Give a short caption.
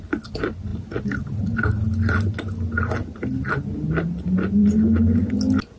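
Close-miked chewing of wet, pasty chalk.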